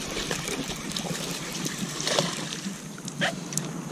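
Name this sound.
fish splashing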